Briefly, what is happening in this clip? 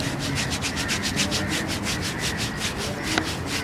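A hand rubbing and scratching a dog's belly fur.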